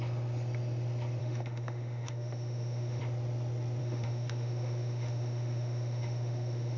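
Steady low hum with a faint high whine above it, and a few sharp clicks scattered through, the strongest about two seconds in.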